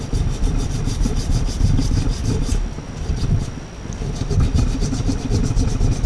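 A sharp hand tool scraping the aluminium mating surface of an Aprilia SXV engine crankcase half, cleaning off old sealant in quick, repeated strokes, with a short lull about two and a half to three and a half seconds in.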